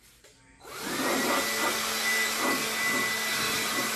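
Handheld vacuum with a long crevice nozzle switched on about a second in, its motor running steadily with a high whine over a low hum.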